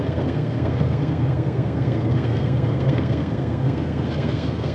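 Steady road and engine noise heard from inside a moving car's cabin: a low drone under an even hiss.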